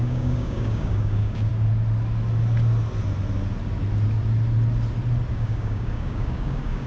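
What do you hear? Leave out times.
Road traffic.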